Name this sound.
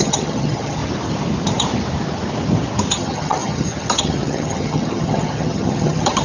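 mouse click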